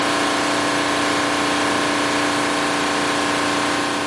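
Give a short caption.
High-speed envelope-making machine running.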